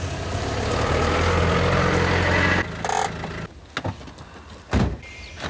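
A van's engine running steadily, stopping abruptly about three seconds in. A single sharp knock follows about five seconds in.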